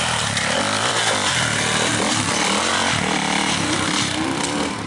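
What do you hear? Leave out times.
Enduro dirt bike engines revving up and down in quick bursts as bikes are ridden over the course.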